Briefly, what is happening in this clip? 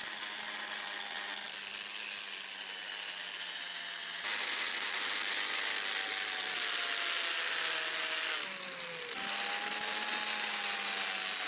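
Small high-speed rotary tool whining as abrasive sanding and polishing bits grind rust off a steel claw hammer head, the metal hissing under the bit. The motor's pitch sags and recovers as the bit bears on the steel, with a few abrupt changes where one grinding pass gives way to another.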